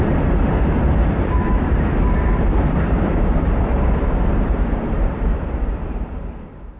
Bahnhofspl., Hameln, Germany FREIGHT TRAIN, Train Station, HAMELN - FREIGHT TRAIN, Train Station, Hameln, Germany
Passenger Train sound recorded on the train station in Hameln.
TASCAM DR100-MK3
LOM MikroUSI Microphones
Landkreis Hameln-Pyrmont, Niedersachsen, Deutschland, 24 April 2021